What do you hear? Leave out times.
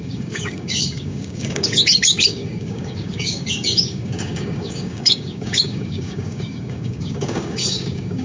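Caged Fischer's lovebirds giving short, sharp, high chirps and clicks scattered through.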